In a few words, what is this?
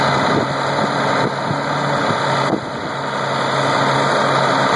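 truck engine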